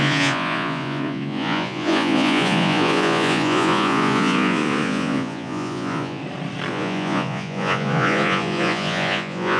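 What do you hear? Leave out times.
Motocross dirt bike engine revving up and down as the rider works the throttle round the track, its pitch rising and falling again and again.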